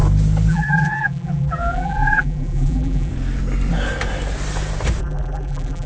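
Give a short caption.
Booted bantam chickens in a straw-bedded coop: two short, pitched chicken calls.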